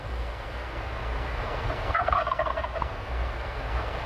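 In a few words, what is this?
turkey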